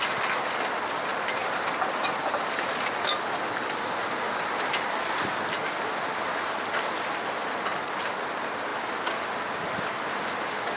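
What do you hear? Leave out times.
Steady rain hiss, with scattered sharp taps of single drops landing close by.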